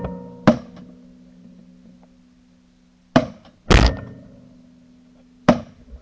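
Shotgun shots fired at flying geese: two loud close shots, one at the start and one about three and a half seconds in, each ringing out briefly, with fainter shots about half a second in, just before the second loud shot and near the end.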